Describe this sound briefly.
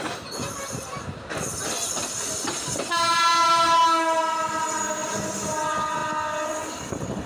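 Railway locomotive horn sounding two blasts.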